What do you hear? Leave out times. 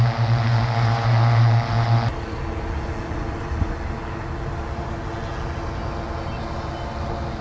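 Alta 8 octocopter hovering overhead, a steady multi-rotor propeller hum with a low drone and several even overtones.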